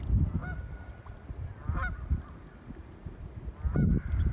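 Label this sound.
bird calls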